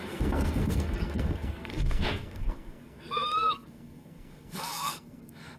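Dull thuds, the loudest about two seconds in, as a boy is knocked to the floor and winded. Then two short, high, strained gasps as he fights for breath.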